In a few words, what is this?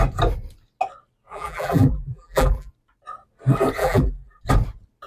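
hand tool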